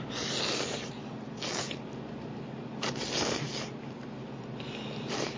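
A person slurping stir-fried ramen noodles off chopsticks, in several long, noisy sucking pulls.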